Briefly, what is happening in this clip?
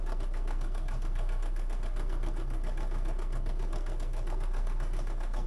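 Domestic sewing machine running steadily at a medium speed, free-motion stitching through canvas with the feed dogs lowered.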